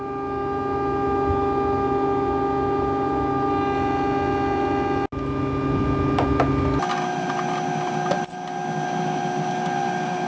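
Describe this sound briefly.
MIG welding: the welder's steady buzzing hum under the crackle of the arc, cut into several segments that change abruptly.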